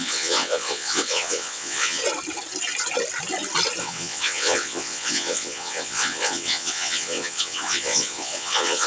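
Hands swishing and rubbing a mass of leafy greens in an aluminium bucket of water: continuous sloshing and splashing as the leaves are washed.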